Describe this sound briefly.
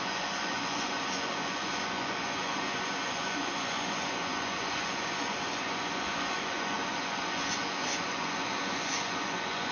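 Podiatry nail-drill unit with its dust-suction fan running steadily: an even hiss with a fixed hum, unchanged throughout.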